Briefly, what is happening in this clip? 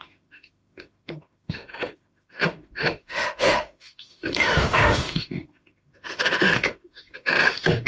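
A #3, 6 mm carving gouge pushed by hand through mahogany, making a string of short scraping cuts at irregular intervals as it pares away saw marks.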